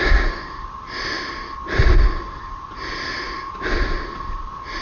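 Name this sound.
breathing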